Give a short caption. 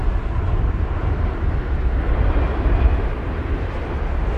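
Airbus A380 jet engines on landing: a steady jet roar with a heavy wind rumble on the microphone.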